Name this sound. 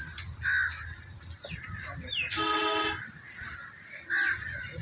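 vehicle horn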